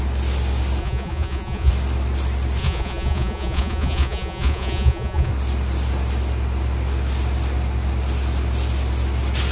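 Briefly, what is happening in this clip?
A steady low hum with a constant hiss over it, unchanging throughout.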